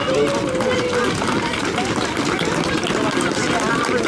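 Footsteps of a large group of runners on brick pavement at the start of a race: many quick, overlapping steps that grow denser from about halfway through as the pack nears. Voices are heard, mostly in the first second.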